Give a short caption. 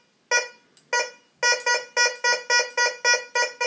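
Tesoro Tejon metal detector beeping as its search coil sweeps over iron nails with a coin beneath, each beep a target signal.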